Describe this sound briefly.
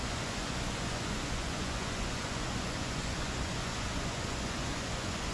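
Waterfall pouring, a steady, unbroken rush of falling water.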